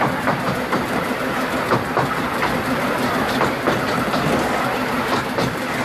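Narrow-gauge train running along the track: a steady rumble with irregular clicks of the wheels over the rail joints.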